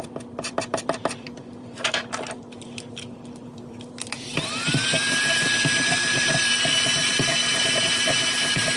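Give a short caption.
Rapid scratching strokes on a scratch-off challenge card, in several runs with short pauses.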